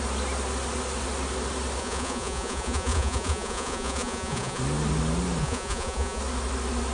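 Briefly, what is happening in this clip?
A swarm of honeybees buzzing steadily as the colony flies around and moves into a swarm trap.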